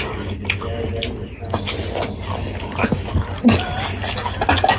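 Eating sounds close to the microphone: chewing and scattered small clicks of mouth and utensils, with a sharp louder sound a little before four seconds in and a brief voiced sound near the end.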